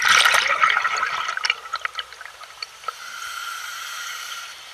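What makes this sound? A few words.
water waves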